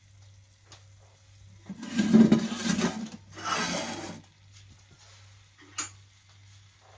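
Heavy lidded stainless steel soup pot slid across a cast-iron stovetop: two scraping pushes of about a second each, followed a couple of seconds later by a single sharp metallic click.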